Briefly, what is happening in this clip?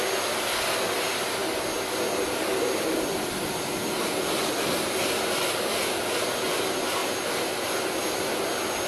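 High-velocity pet grooming dryer (blaster) running steadily, blowing air through its flat nozzle onto a wet dog's coat: a loud, even rush of air with a motor hum beneath it.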